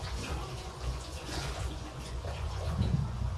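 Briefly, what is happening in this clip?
Chicken livers and shrimp cooking in broth in a wok, the liquid bubbling and crackling with many small pops, over a steady low hum.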